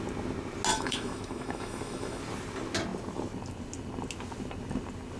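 Wooden spoon stirring thick rice porridge in an enamelled cast-iron pot, with soft wet squishing and two sharp knocks of the spoon against the pot about half a second in, then a few fainter ticks.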